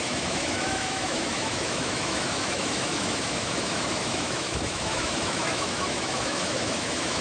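Tall waterfall plunging into a rock pool: a steady rush of falling water.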